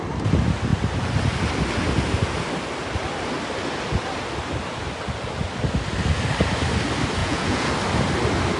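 Ocean surf breaking and washing up on a sandy beach, with wind buffeting the microphone. The wash grows a little louder about six seconds in.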